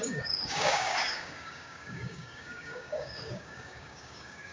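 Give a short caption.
Small birds chirping in short high notes, with people talking in the background.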